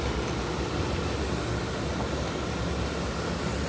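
A steady low hum with a light hiss over it, unchanging throughout.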